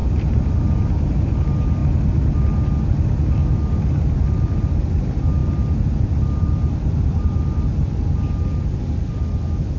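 A vehicle's reversing alarm beeps steadily, one short beep a little under every second, over a heavy, continuous low rumble of engines.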